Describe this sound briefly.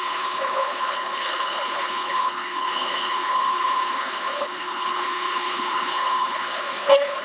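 Harbor Freight wood lathe running with a steady whine while a carbide turning tool cuts dense mesquite. The cutting makes a rough scraping hiss that swells and drops with each pass of the tool.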